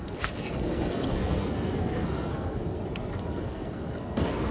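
Wind buffeting the microphone over water lapping against the rocks, a steady low rumble with a faint click about half a second in.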